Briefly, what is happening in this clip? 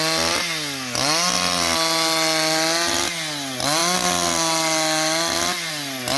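Husqvarna 281XP two-stroke chainsaw ripping a timber lengthwise along the grain at full throttle.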